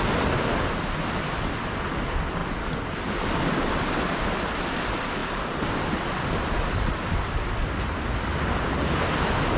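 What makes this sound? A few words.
waves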